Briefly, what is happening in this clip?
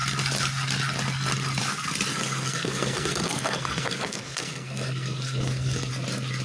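Dry fallen leaves rustling and crackling, with scattered sharp clicks, over a steady low hum.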